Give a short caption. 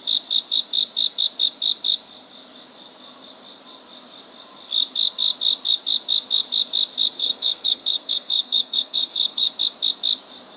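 Insect chirping.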